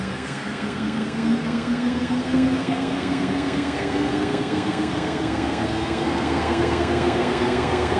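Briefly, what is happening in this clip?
Alstom NS-93 rubber-tyred metro train pulling away from a station. Its traction motors whine in a tone that rises steadily in pitch as the train accelerates, while the running noise builds and grows louder.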